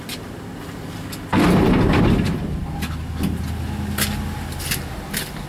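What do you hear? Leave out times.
Wooden pallet thrown onto a stack of pallets in a pickup truck bed.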